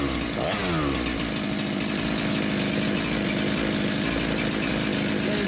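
Big-bore Husqvarna 372XP two-stroke chainsaw engine running: one quick rev just under half a second in that falls away, then a steady idle.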